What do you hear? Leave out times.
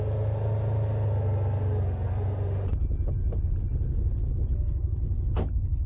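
Side-by-side UTVs running as they climb a steep rocky trail, a steady low rumble throughout.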